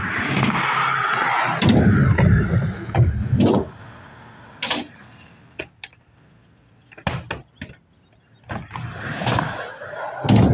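Skateboard dropping in and rolling down a sheet-metal ramp, its wheels rumbling over the metal and then the pavement, loudest about one and a half to three and a half seconds in. A few sharp board clacks follow in the middle, and the rolling starts up again near the end.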